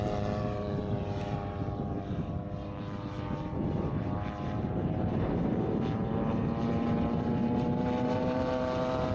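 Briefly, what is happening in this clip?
Zenoah 80cc two-stroke twin petrol engine of a 1/5 scale radio-controlled Douglas Dauntless model plane in flight. Its steady propeller-driven note rises and falls in pitch and loudness several times as it flies.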